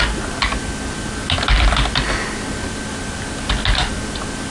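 Computer keyboard typing in short bursts: a few keystrokes near the start, a quicker cluster about one and a half seconds in and another about three and a half seconds in, with pauses between.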